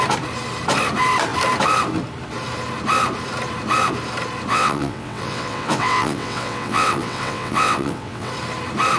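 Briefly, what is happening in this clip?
HP Envy 6155e inkjet printer printing its ink-cartridge alignment page: the print carriage makes short whirring passes back and forth again and again, with scattered sharp clicks as the paper is stepped through.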